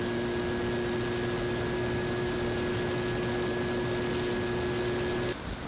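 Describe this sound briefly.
Skywalker X-8 flying wing's motor and propeller running at one steady pitch under wind rush, heard through the onboard Mobius camera.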